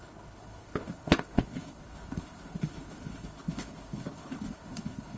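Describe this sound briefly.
Scattered clicks, taps and light knocks of a plastic Nord Elettronica NE190 control panel being handled as its retaining screws come out and it is eased out of its wall housing.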